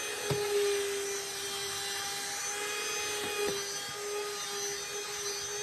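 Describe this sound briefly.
Dyson DC16 Animal cordless vacuum running steadily with a constant whine, its mini motorised brush head working on stair carpet, with a few knocks along the way. Its motor is one the owner suspects of running slower than it should.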